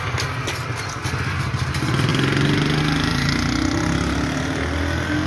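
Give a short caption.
A small motor vehicle engine running.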